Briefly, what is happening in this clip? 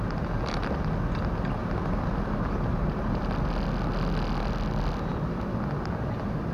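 Steady engine and road noise of a car driving along, heard from inside the cabin, with a low engine drone underneath.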